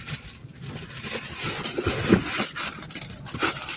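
Handling noise: rustling and scraping of packaging and a box being moved about, with scattered light knocks and a brief louder bump about halfway through.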